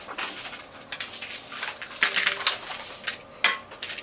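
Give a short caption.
Hard plastic of a toy transforming robot car clicking and clacking in the hands as it is turned over and its parts are moved, with irregular snaps and rattles. A faint steady hum runs underneath.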